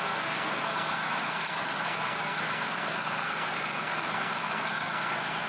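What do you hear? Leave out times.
New Holland 8060 combine harvester's diesel engine running steadily as the machine crawls up onto a low-loader trailer on its tracks.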